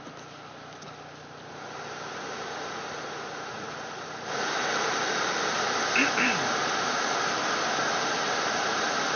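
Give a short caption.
Hyundai Veloster N's climate-control blower running to defog the steamed-up windscreen.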